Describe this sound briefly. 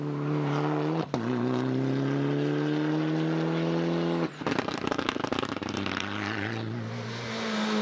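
Rally cars driven flat out on a tarmac stage, one after another, among them a BMW M3 (E30). Each engine revs high and climbs through the gears.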